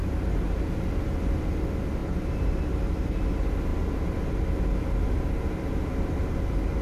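Motorised Venetian blind sealed between two glass panes, its small motor running steadily as it raises the blind, under a steady low rumble and hiss.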